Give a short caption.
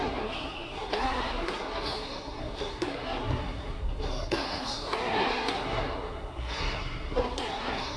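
Squash rally.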